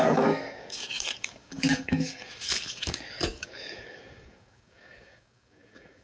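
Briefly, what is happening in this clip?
A savings tin and paper banknotes being handled.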